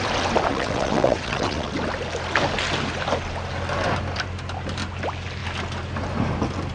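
Pickup truck engine idling with a steady low hum, with water sloshing and scattered knocks and clunks as the aluminium jon boat floats off its trailer.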